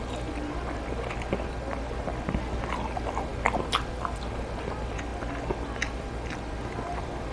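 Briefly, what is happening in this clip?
Close-up mouth sounds of a person biting into sausage and chewing with rice, with irregular wet clicks.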